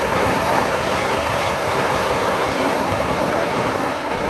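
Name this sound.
firecrackers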